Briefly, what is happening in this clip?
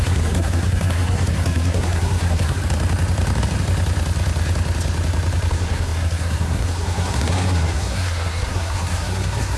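ATV engine running under throttle while the machine is worked out of deep snow.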